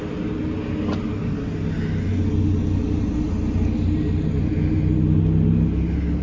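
Low mechanical rumble with several steady humming tones from machinery behind a wall vent grille, growing louder over the first couple of seconds and then holding.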